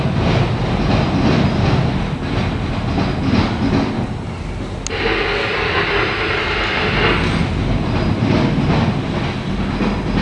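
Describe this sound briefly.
CSX local freight train's autorack cars and boxcars rolling past close by: steady wheel rumble with rapid clickety-clack over the rail joints.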